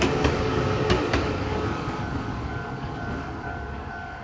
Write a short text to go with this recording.
Traffic sound, The train runs through, Next to the tracks, Zoom H2n MS+XY +Spatial audio